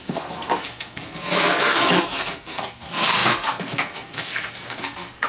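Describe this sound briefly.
A cardboard shipping box being opened by hand.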